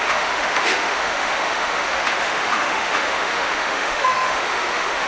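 Loud steady hiss of noise with a few faint clicks, and a brief steady tone about four seconds in.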